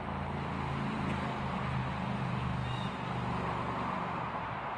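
A steady low engine drone, with one short high chirp about three seconds in.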